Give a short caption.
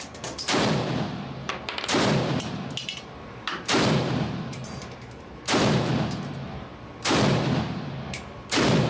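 Century Arms Micro Draco AK pistol in 7.62x39 firing single shots at a slow, deliberate pace.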